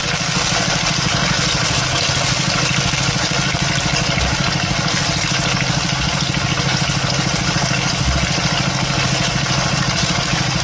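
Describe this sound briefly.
Fish-sauce-marinated chicken thigh pieces sizzling steadily in hot oil in a wok over medium heat, with a spatula moving through them.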